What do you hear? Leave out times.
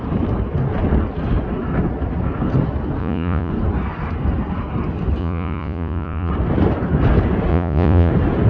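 Wind buffeting the microphone.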